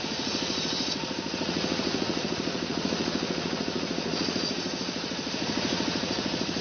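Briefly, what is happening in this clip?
Sawmill bandsaw running continuously and ripping wooden slabs into boards. A hissing cutting noise comes and goes several times as the blade goes into and out of the wood between feeds.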